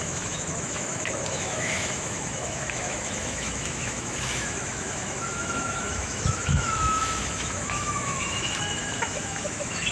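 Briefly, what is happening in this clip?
Outdoor garden ambience.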